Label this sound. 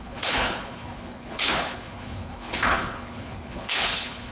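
strikes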